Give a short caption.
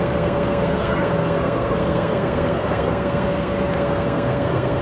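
A truck's diesel engine idling steadily: a constant hum with a steady whine over a broad rumble.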